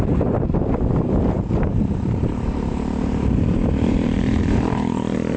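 A vehicle's engine running while it travels, with rumbling road and wind noise and scattered knocks. From about two seconds in, the engine's steady note comes through more clearly.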